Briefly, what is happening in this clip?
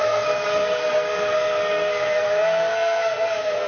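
Steam locomotive ET&WNC No. 12, a Baldwin 4-6-0, going past with a rapid, even beat.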